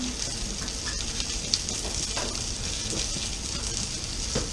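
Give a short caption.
Breaded porgy fillets frying in a pan, a steady high sizzling hiss throughout. Scattered clicks of handling over it.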